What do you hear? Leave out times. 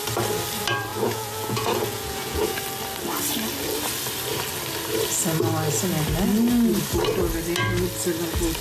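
A slotted stainless-steel spoon stirring and scraping frying masala in a stainless-steel pot, with repeated clicks of the spoon against the metal over a steady sizzle.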